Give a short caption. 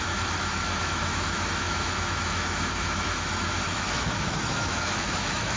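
Small blower fan of an inflatable costume running steadily, a constant low hum with a faint whine.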